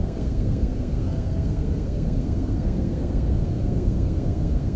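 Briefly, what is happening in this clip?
Steady low rumbling background noise.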